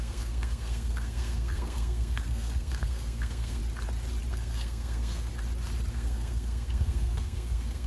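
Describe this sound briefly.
Tabby cat grooming himself.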